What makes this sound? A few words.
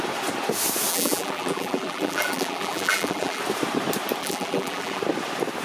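background noise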